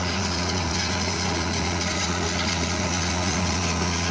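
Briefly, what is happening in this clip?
An engine running steadily at an even speed, with a constant low hum.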